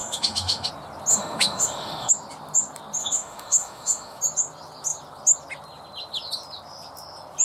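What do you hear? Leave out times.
Small songbirds chirping and calling in short high notes, with a quick run of evenly spaced chirps and a few louder flurries of rapid notes.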